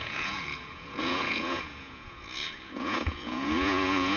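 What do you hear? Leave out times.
Motocross dirt bike engine revving up and down through the gears, heard from the rider's helmet with wind rushing past.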